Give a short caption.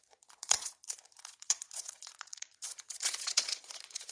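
Clear cellophane wrap being picked at, torn and peeled off a cardboard perfume box by hand.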